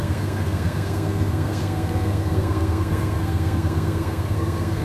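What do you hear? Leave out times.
Cabin sound of a Scania CityWide LF CNG city bus under way: a steady low drone from the gas engine and driveline, with faint whines that slowly rise in pitch as it gathers speed.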